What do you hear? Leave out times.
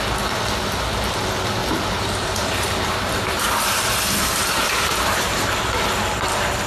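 Chicken stir-fry in tomato sauce sizzling gently in a stainless steel wok.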